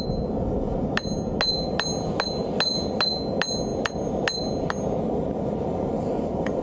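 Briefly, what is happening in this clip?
Hand hammer striking the top end of a hot steel bar held upright in tongs on a thick steel plate, upsetting the bar to thicken it.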